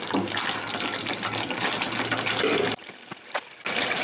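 Chilli paste frying and bubbling in oil in a nonstick wok, with a wooden spatula scraping and stirring through it. The sound drops out briefly about three seconds in, then a steady sizzle of the simmering paste follows.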